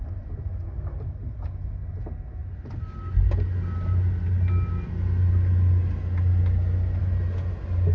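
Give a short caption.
Scattered plastic clicks and knocks as the rubber lever boot and plastic console cover of an excavator's right control stand are worked loose, over the steady low rumble of the excavator's diesel engine running.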